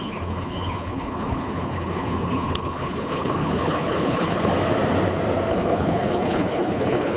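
E259 series electric train pulling out of the station and accelerating past at close range. The whine of its inverter-driven traction motors slowly rises in pitch over the rumble of wheels on the rails, growing louder as it gathers speed.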